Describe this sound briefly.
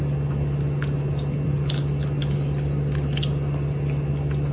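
Baby macaque chewing and biting on food, a scatter of small wet clicks and crunches, over a steady low hum.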